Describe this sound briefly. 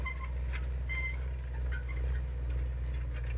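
An MTZ tractor's diesel engine running steadily under load while pulling a disc harrow through stubble.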